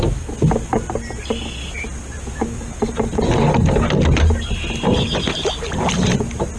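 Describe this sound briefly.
Irregular knocks, bumps and rattles of fishing gear being handled against a plastic fishing kayak's hull.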